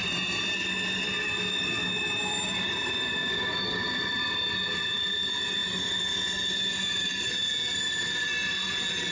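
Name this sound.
freight train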